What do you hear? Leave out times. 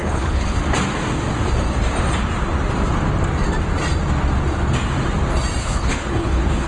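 Freight train of tank cars rolling slowly past: a steady rumble of steel wheels on rail, broken by frequent clanks and clicks, with brief high wheel squeals now and then.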